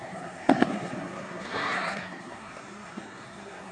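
Aerial fireworks shells bursting: a sharp double bang about a second in, followed a second later by a short hissing noise.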